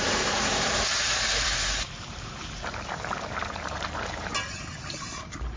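Hot oil in a wok hissing and sizzling loudly as a liquid curry is poured onto the tempering spices, sending up a burst of steam. It cuts off suddenly about one and a half seconds in, leaving quieter simmering and a single sharp click near the end.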